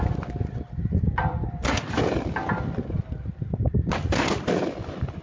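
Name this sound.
gun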